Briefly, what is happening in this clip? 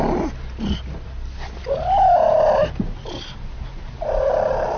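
Mountain lion (cougar) vocalizing.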